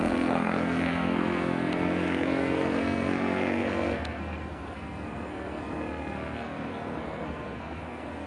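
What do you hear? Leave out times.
Hitachi diesel-electric locomotive 4510 hauling express train 86 past on the track.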